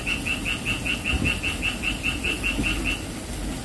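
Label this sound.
animal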